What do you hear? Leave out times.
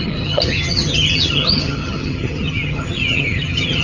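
Many small birds chirping and calling continuously, faint, over a low steady rumble of outdoor background noise.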